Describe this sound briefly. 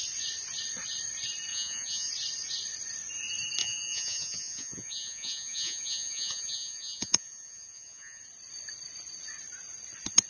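Rainforest insect chorus: a steady high-pitched insect drone throughout.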